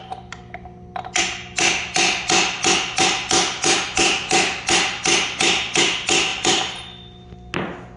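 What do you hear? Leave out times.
Hammer striking a metal driver to press the timing gear onto a big-block Chevy crankshaft snout.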